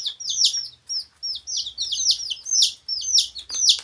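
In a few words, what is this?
chick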